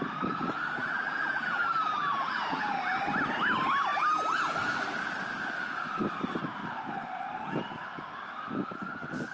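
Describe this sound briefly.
Two fire truck sirens.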